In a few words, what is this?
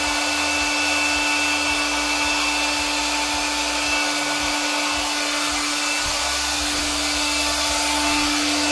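blower motor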